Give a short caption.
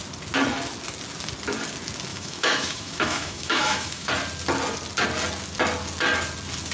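Metal spatulas scraping and chopping fried rice on a Blackstone flat-top griddle, with a steady sizzle underneath.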